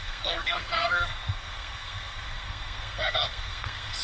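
A man speaking a few short words twice, over a steady low rumble and faint hiss.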